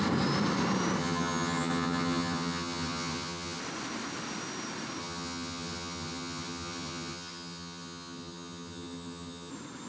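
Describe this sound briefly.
Small turbine jet engine of a jet-powered buggy running with a high whine over a rushing blast.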